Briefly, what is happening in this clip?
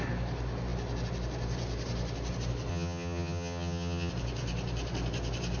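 Damp toothbrush bristles scrubbing the carved, rusticated briar of a tobacco pipe in quick short strokes, a soft scratchy rubbing, over a steady low hum.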